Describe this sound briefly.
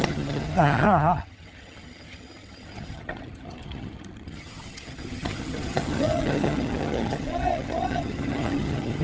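Mountain bike riding a dirt trail: continuous tyre and drivetrain rumble with wind noise on the microphone.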